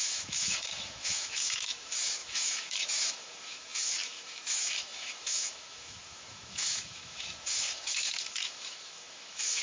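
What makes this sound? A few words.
spray can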